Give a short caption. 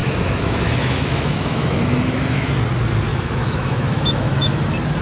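Steady road traffic on a highway.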